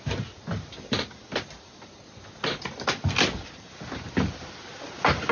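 Scattered knocks and clunks as a plate of bread is set down on a wooden cabin table and someone sits down to it, about ten separate knocks with the loudest about three seconds in.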